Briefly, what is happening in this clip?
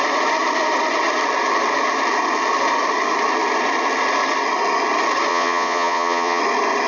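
HG-P408 RC Humvee running, a steady mechanical whirring from its drive heard from inside the cab.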